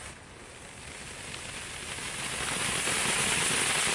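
A firework on the ground hissing as it burns, growing steadily louder.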